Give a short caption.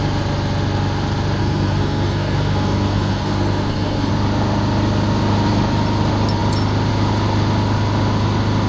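Small motorcycle or scooter engine running at a steady cruising speed: an even low hum with a higher whine over road and wind noise.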